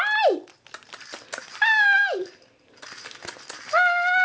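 A baby vocalizing in three short, high-pitched squealing calls, each holding its pitch and then dropping sharply at the end, with faint rustling and light clicks in between.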